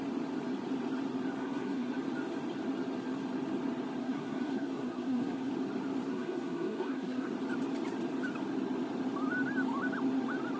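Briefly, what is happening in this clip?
A steady low mechanical hum, with a few faint short chirps over it.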